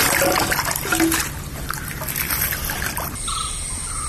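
Water splashing and dribbling in the shallows at the edge of a rock pond as a landed fish is handled in the water. There are quick small splashes and drips at first, then it goes quieter. Near the end a steady high-pitched whine comes in.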